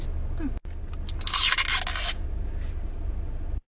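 A person biting into a Martinelli's apple juice bottle: one crisp crunch about one and a half seconds in, lasting under a second, the bite that is said to sound like biting into an apple. A steady low hum runs underneath.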